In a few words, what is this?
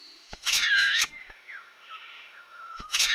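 bird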